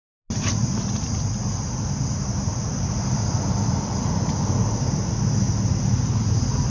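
Insects droning steadily in one high, even band over a low rumbling haze. The sound cuts out for a moment right at the start, then runs on unchanged.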